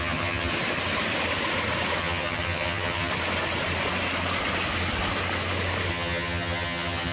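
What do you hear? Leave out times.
Stream water running steadily, with a low rumble underneath.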